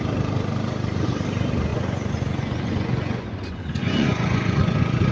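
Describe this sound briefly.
Motorcycle engine running under way, carrying a rider and passenger up a winding hill road.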